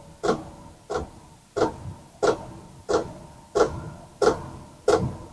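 Diesel heater's fuel dosing pump ticking faintly and evenly, about three clicks every two seconds, as it meters diesel to the burner.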